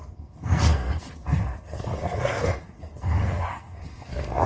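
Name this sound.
dog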